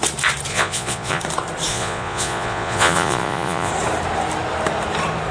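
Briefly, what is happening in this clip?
A dog working at a coconut half on concrete.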